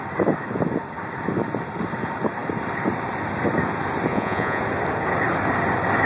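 Canadian Pacific diesel-electric freight locomotive passing close by: a steady rushing rumble with irregular knocks and wind buffeting the microphone. The higher hiss drops away abruptly near the end.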